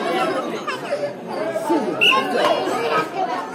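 Crowd of spectators around a hadudu match chattering and calling out, many voices overlapping at once.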